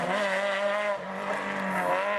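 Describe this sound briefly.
Renault Clio R3 rally car's naturally aspirated four-cylinder engine revving hard at speed, its pitch repeatedly climbing and dropping through gear changes and lifts.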